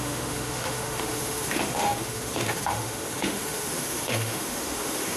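Hands mixing semolina and maida dough in a stainless steel bowl: scattered light clicks and scrapes against the steel, over a steady hiss.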